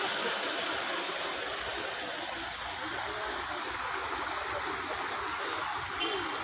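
Floodwater rushing across a road in a steady, even wash.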